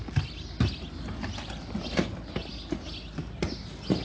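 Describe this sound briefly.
Inline skates knocking and clacking on concrete as the skater steps down the steps and pushes off on the pavement.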